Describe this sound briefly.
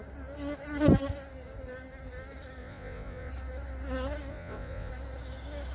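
A colony of honeybees on an open comb buzzing in a steady, slightly wavering hum.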